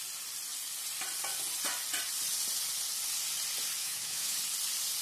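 Vegetables and idli pieces frying in hot oil with a steady sizzle as a wooden spatula stirs them, with a few scrapes and knocks of the spatula in the pan between about one and two seconds in.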